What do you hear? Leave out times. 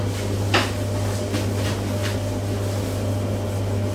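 Household cleaning noise in a kitchen.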